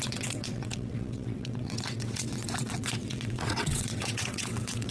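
Thin plastic toy wrapper crinkling and tearing as a small figure is unwrapped by hand: an irregular run of small crackles, with a few louder ones about three and a half seconds in.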